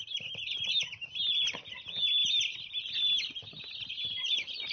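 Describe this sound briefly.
A brood of chicks peeping continuously, many short, high calls overlapping into a dense chorus.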